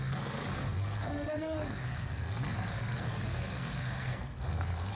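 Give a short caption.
Demolition derby cars' engines running and revving hard as they manoeuvre and ram each other, their pitch stepping up and down, over crowd voices.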